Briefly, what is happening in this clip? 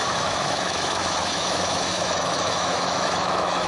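Airbus H225M Super Cougar helicopter's twin turboshaft engines and rotor lifting off and climbing away.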